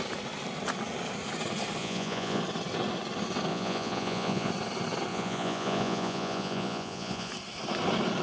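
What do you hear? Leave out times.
Gas blowtorch flame running with a steady rushing noise as it burns a sheep's head.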